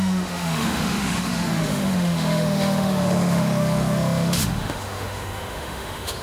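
Ferrari F430's V8 engine running at low revs, its note dipping and then rising slightly, before cutting off abruptly about four and a half seconds in.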